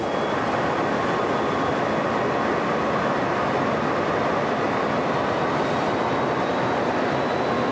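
A VIA Rail passenger train's cars rolling past close by as it pulls out of a station: a loud, steady rumble of wheels on rail. Faint tones rise slowly in pitch as it gathers speed.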